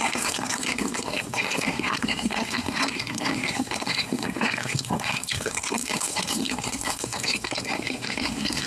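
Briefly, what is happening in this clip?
Close-miked wet mouth sounds of a person eating spicy instant ramen: noodles slurped and chewed with sticky, smacking clicks.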